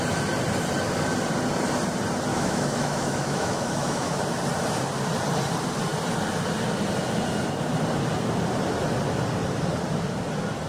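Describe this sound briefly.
Airbus A340-300's four CFM56 jet engines at taxi power as the airliner taxis past.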